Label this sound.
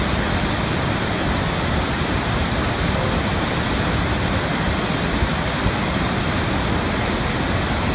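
waterfall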